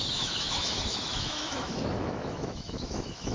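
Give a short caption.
Racing go-kart running at speed, heard from a helmet-mounted camera: a steady rush of kart noise and wind.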